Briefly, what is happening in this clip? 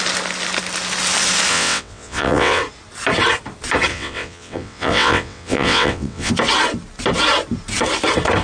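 Kitchen knife cutting vegetables on a wooden cutting board: runs of quick strokes, with a few short pauses.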